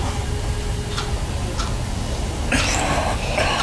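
A girl's soft breathy whisper, a little over a second long, near the end, over a steady low hum of room noise with a few faint clicks.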